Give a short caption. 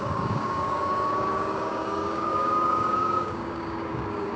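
Sur-Ron X electric dirt bike's motor and primary belt drive whining while riding, a steady tone whose pitch rises and falls with speed, over wind and tyre rumble.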